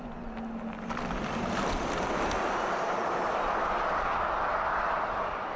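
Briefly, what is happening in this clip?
A car travelling along a road toward the listener.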